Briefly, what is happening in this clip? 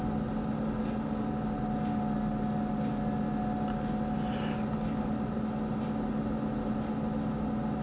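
Steady electrical hum and hiss of the recording's background noise.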